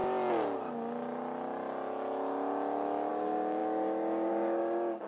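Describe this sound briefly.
Car engine accelerating.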